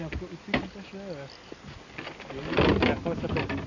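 Men's voices talking quietly, with a single sharp click about three-quarters of a second in and a short burst of noise near three seconds.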